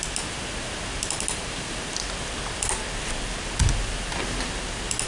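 Scattered short, sharp clicks from working a computer, several in quick pairs, with one louder click and a dull thump about three and a half seconds in.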